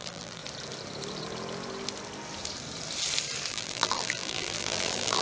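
Sliced pork kidney sizzling in hot oil in a round-bottomed steel wok, the loud hiss starting about two and a half seconds in and building. A metal ladle clinks against the wok a few times.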